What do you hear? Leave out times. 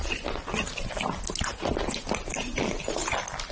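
Close-miked chewing and biting of chocolate layer cake topped with chocolate curls, with irregular crunches and small wet mouth clicks.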